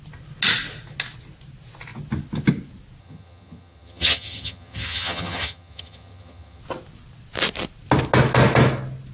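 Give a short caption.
A mallet tapping an aluminium gearbox cover home onto a Triumph four-speed gearbox: clusters of quick knocks with pauses between them.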